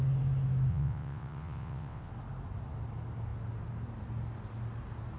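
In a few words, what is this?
engine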